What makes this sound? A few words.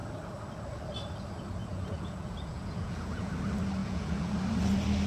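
vehicle engine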